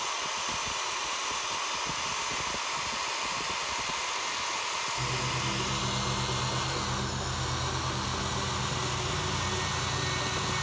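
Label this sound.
electric drill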